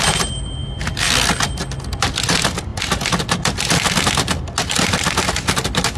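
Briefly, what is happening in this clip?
Rapid typing on a 1925 Remington Model 2 portable typewriter: fast runs of sharp typebar strikes on the platen, broken by a few short pauses.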